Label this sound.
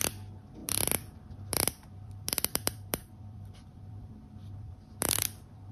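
watch bezel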